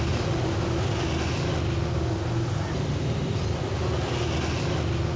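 Steady low engine hum of an idling vehicle, with soft swells of hiss every couple of seconds.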